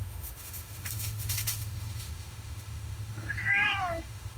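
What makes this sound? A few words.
cat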